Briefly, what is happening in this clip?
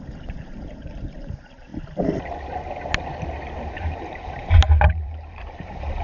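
Water gurgling and sloshing around an underwater camera, with a few sharp knocks.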